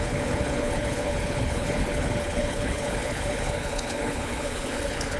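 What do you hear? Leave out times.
Wind rushing over the microphone while riding a bicycle at speed.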